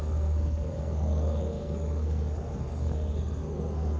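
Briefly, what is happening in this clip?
Distant low rumble of a US Air Force Boeing C-17A Globemaster III's four turbofan engines as it climbs away after takeoff.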